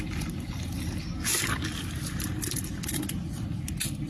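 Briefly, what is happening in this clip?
Irregular scraping, knocking and splashing as a land crab scrambles over plastic in a shallow puddle of water in a hard container.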